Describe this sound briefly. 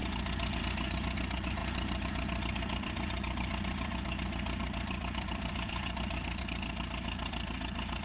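Antique tractor engine running steadily under plowing work. Near the two-thirds mark the sound breaks off for an instant and comes back slightly louder.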